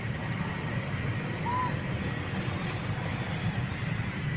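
Steady outdoor background noise with a low rumble and a faint, steady high tone, and one short chirp just under two seconds in.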